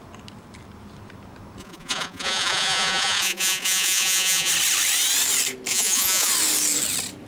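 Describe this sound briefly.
Power drill boring into plywood with a 6 mm screw-tip wood auger bit: a few faint clicks as the bit is set.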